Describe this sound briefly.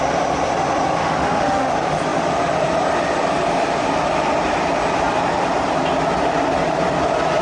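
Cabin noise of an SMRT C151C metro train running at speed through the underground tunnel: a steady rumble of wheels on rail with a whine from the traction motors.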